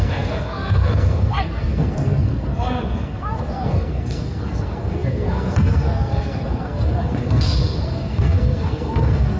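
A basketball bouncing on a hardwood gym floor: a series of irregularly spaced low thumps as the free-throw shooter dribbles at the line.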